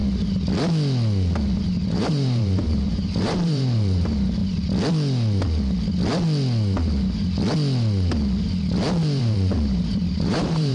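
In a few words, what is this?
motorcycle exhaust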